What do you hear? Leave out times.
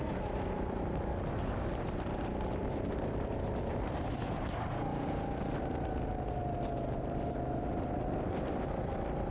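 Go-kart engine running hard, heard from the driver's seat.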